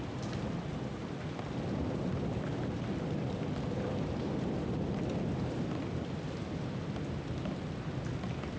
Jourdain, Paris, France - Rain and thunderstorm [Jourdain]
Paris.
Orage entendu depuis le 3eme étage d'un immeuble.Pluie qui tombe dans une petite rue.
Rain and thunderstorm heared from the 3rd floor window .
20 June 2011